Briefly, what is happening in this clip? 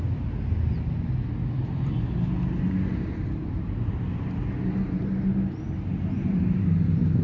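City street traffic: car engines running steadily close by.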